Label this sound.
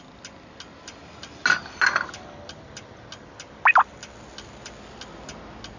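click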